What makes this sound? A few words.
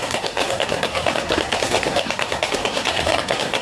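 cocktail shaker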